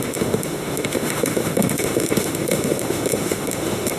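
Wood blocks burning in the firebox of an ammo-can rocket stove, crackling with irregular sharp pops and snaps, the loudest about two and two and a half seconds in.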